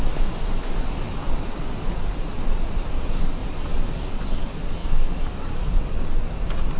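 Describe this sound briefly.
Cicadas in summer trees.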